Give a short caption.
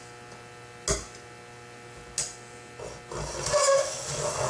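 A metal layout bar and marking point scraping, tapping and clicking on a sheet of galvanized sheet metal as a line is marked out. Irregular sharp clicks and short scrapes.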